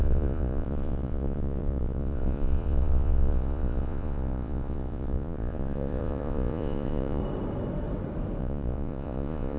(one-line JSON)
{"title": "cathedrale notre dame, rouen", "date": "2011-11-27 14:10:00", "description": "inside the cathedrale notre dame de rouen on a sunday afternoon", "latitude": "49.44", "longitude": "1.09", "altitude": "20", "timezone": "Europe/Paris"}